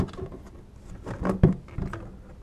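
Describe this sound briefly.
Plastic air-intake resonator being worked loose and lifted off a GMC Envoy's engine.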